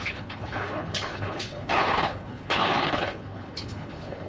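Handling noise: a few sharp knocks, then two loud rustling bursts about two and three seconds in.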